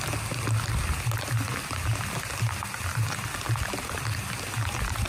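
Rain falling on leaves and branches: many irregular drop ticks over a steady low hum, with a stronger low rumble near the end.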